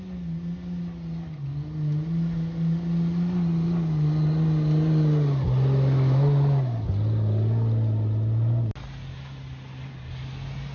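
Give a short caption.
Off-road 4x4's engine revving hard under load, its pitch rising and falling.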